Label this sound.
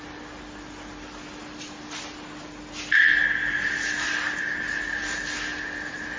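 ringing tone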